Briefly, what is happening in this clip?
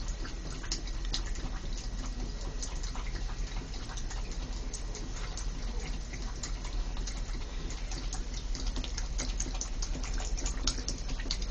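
Water dripping from a shower head onto a cat's wet fur and the shower floor: an irregular patter of small ticks.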